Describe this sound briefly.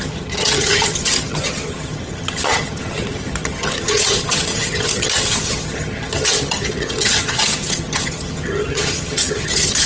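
A trading card box being opened and its plastic pack wrapping torn and crinkled by hand: scattered sharp crackles and clicks.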